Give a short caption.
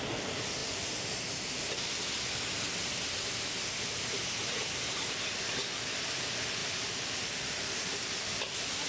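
Stir-frying in an iron wok over a gas burner, a metal ladle scraping and clattering against the pan.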